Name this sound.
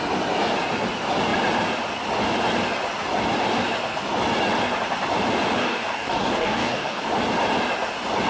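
train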